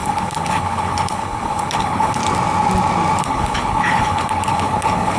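Split firewood burning in a small fire pit, crackling with sharp, irregular pops over a low hiss. The loudest pops come twice in quick succession about half a second in and once near three and a half seconds in.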